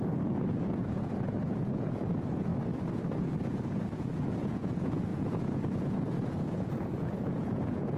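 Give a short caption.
Steady wind rushing over the microphone of a 360° camera held outside a moving car, mixed with the car's road noise.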